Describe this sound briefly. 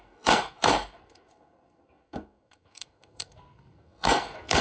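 Handgun shots fired in two strings: three quick shots.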